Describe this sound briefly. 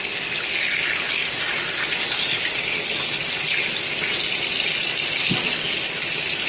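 Tap water running in a steady stream, splashing onto a wooden cutting board and over scallop meat being rinsed by hand, with a few small knocks of handling.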